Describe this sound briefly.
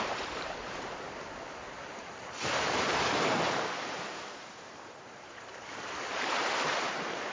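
Small waves breaking and washing up on a sandy beach.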